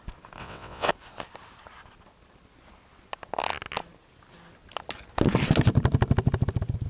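Workbench handling noises as covering fabric is pulled taut and clamped over an aircraft elevator: scattered light clicks and a short scrape, then a loud, rapid rattle of many small clicks lasting about two seconds and fading out.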